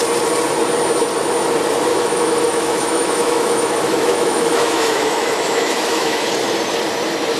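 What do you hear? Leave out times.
Boeing 787's auxiliary power unit, a small gas turbine in the tail, spooling up.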